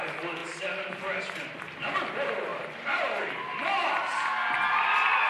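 A public-address announcer's voice echoing through a gymnasium, calling the starting lineups. The crowd noise grows louder in the last couple of seconds.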